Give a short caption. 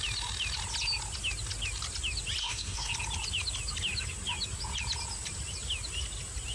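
Birds chirping and calling in the bush, many short high notes overlapping.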